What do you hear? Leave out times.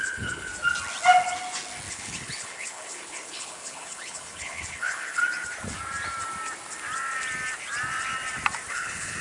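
Repeated honking animal calls.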